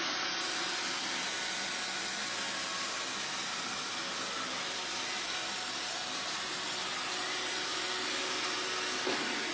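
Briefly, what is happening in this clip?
Roomba robot vacuum running with a steady whirring hum.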